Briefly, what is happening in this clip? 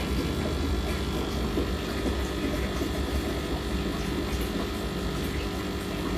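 Aquarium filter pump running: a steady hum with the noise of moving water.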